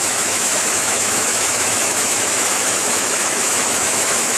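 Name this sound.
simmering food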